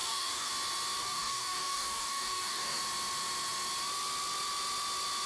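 GEPRC CineLog35 FPV quadcopter's brushless motors and 3.5-inch propellers whining at a steady pitch under constant throttle, the pitch edging up slightly past the middle, over a loud rush of wind and prop noise.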